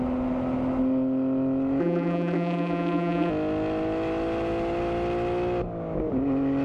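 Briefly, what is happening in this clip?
BMW G80 M3's 3.0-litre twin-turbo inline-six, breathing through a non-resonated single midpipe, driven hard on track with the manual gearbox.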